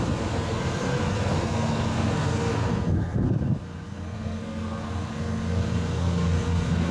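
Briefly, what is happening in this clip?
Dodge Ram 5500 bucket truck's Cummins diesel engine running.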